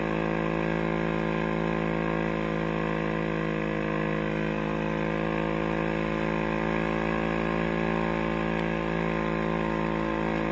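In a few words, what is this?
ATV engine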